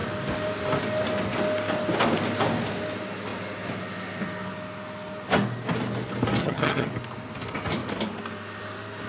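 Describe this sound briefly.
Small electric motors and plastic gears of a wired toy excavator whirring as it drives and works its arm. A thin steady whine comes and goes, and plastic clicks and knocks are scattered throughout.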